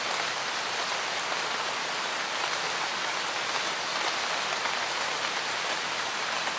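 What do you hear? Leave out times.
A soft, even hiss with a fine patter, like light rain falling, unchanging in level.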